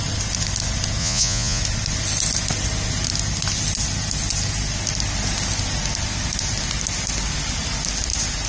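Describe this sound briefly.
Wood campfire burning in a steel fire ring, with a steady hiss and frequent irregular crackles and pops from the burning sticks.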